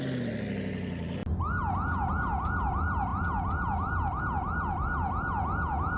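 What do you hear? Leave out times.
Emergency-vehicle siren on the fast yelp setting.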